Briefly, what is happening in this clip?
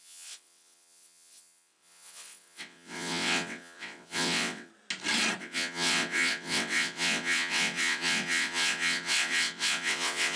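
Flat hand file rasping over the rusted steel of old Unior pincers clamped in a bench vise, in rapid, steady back-and-forth strokes.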